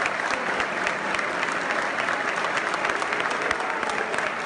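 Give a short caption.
A large crowd applauding steadily, a dense, unbroken clatter of many hands clapping.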